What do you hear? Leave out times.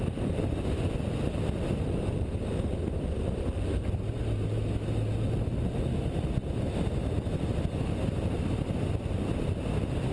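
Car at speed on a road-racing circuit: a steady mix of engine, wind and tyre noise.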